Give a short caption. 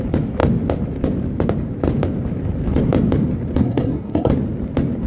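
Fireworks display.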